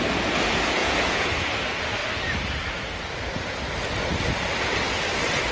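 Small ocean waves breaking and washing up the sand: a steady rush of surf, with wind rumbling on the microphone.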